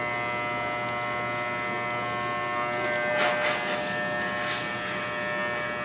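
Electric pet hair clipper (WAHL Basic Pet Clipper) buzzing steadily as it is run without a guard through a miniature schnauzer's belly fur, with a few short scratchy noises around the middle.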